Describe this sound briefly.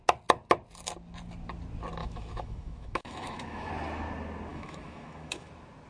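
A hand chisel chipping and scraping at old polyester fibreglass patching on a boat hull.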